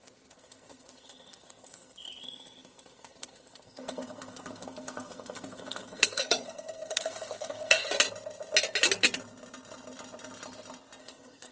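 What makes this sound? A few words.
kettle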